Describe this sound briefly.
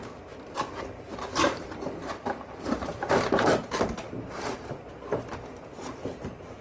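A cardboard toy box being opened by hand: irregular clicks, taps and scrapes of the cardboard flaps and inner tray.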